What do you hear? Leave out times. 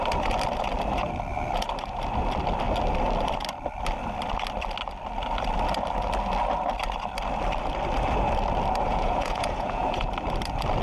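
Propain Tyee mountain bike descending a rough trail: steady wind rush and tyre roar on the mic, with frequent rattles and knocks from the bike as it runs over bumps.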